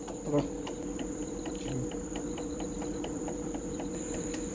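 Split AC outdoor unit running just after switch-on during refrigerant charging: a steady hum under a constant high whine, with a fast, regular ticking.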